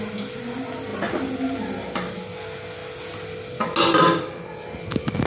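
Aluminium lid set down on a clay cooking pot: a metallic clatter with a brief ringing about three and a half seconds in, after a few light clicks and followed by a few more.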